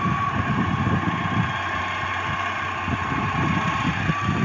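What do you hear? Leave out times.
A Hitachi hydraulic excavator's diesel engine runs under load as it digs and swings, with a steady high-pitched whine running through.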